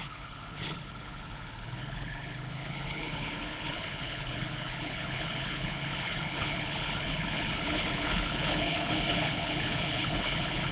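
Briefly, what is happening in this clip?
Motorcycle engine running as the bike pulls away and picks up speed, with wind and road noise growing steadily louder.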